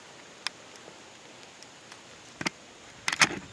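Handling noise of the camera being moved and repositioned: a few scattered clicks and knocks over a low steady hiss, the loudest cluster about three seconds in.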